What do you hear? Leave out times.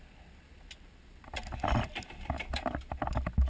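Stalled kart engine being pull-started again and again without catching: several short, loud cranking bursts, irregularly spaced, with no steady running note in between.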